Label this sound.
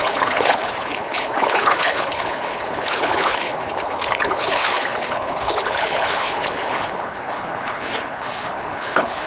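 canoe paddle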